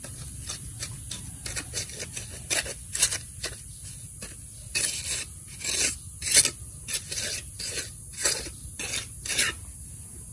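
Irregular scraping strokes, about two a second, as of a hand tool rasping against a rough surface; they thin out near the end.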